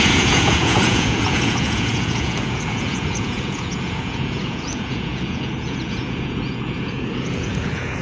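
Double-stack container goods train running away along the track, its wheel-and-rail rumble fading steadily as the tail of the train recedes.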